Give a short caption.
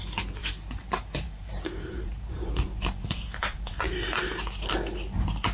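Cardstock and paper being handled: a cardstock card layer with foam adhesive dimensionals on it is turned over and fingered. Faint scattered clicks and light rustles.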